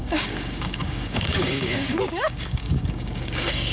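Steady low hum of a car idling, heard from inside the cabin, with a muffled voice calling out from outside the car in short rising and falling cries around the middle.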